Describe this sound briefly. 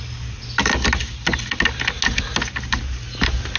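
Small metal parts clicking, scraping and rattling as an ignition lock cylinder is worked into the steering column of a 1988 Chevy C1500, with a few louder clacks, over a low steady hum.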